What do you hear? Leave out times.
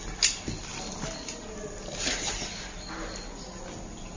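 Close-up mukbang eating sounds: a person chewing and smacking on mouthfuls of rice and smoked pork, with many short, faint clicks of wet mouth noise and fingers mixing rice in a steel plate.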